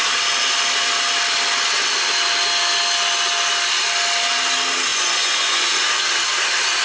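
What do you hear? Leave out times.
Angle grinder with a stone-cutting disc running steadily under load as it cuts through a stone slab.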